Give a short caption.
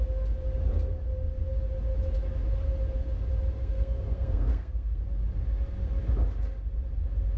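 Siemens BR 189 (ES64F4) electric locomotive heard in its cab while under way.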